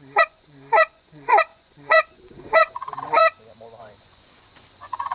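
Canada goose honks: about seven loud, sharp honks in a quick, regular series, each a little over half a second apart. Fainter, lower honking follows, with a buzzy call near the end.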